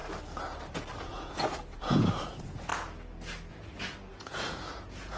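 Footsteps and scuffs on a debris-strewn floor, with scattered small knocks and one louder dull thump a little over one and a half seconds in.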